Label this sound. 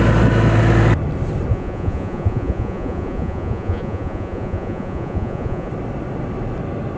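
snowplow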